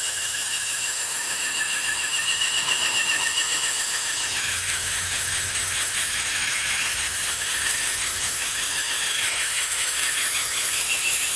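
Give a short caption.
High-pitched whine of the small electric motor and gearing of a converted Bruder RC tractor working a sweeper brush, the pitch drifting up and down as it drives, over a faint low hum.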